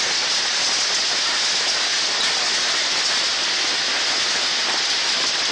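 A hailstorm: hailstones and rain pelting down hard, a loud, steady, dense hiss.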